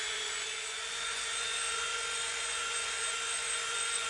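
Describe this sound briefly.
Handheld rotary tool running steadily at high speed, its small bit grinding down a bump on an EVA foam tube.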